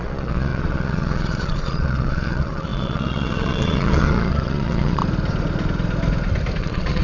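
Motorcycle engine running steadily under way, with the rider's own machine's low rumble and road noise filling the sound.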